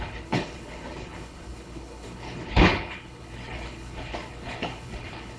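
A cupboard door shutting with a single sharp bang about two and a half seconds in, with a few faint knocks and clicks around it.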